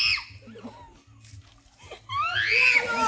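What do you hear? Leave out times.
A group of children screaming and laughing.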